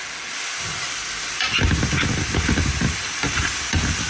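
Pepper steak sizzling gently in a skillet; from about one and a half seconds in, a metal spoon stirs and scrapes through the meat and peppers in the pan, with a sharper knock against the pan near the end.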